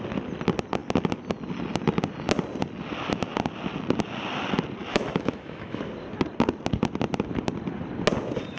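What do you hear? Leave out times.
A 200-gram consumer firework cake firing its shots: many sharp bangs and pops as shells launch and break, with strobe crackle between them.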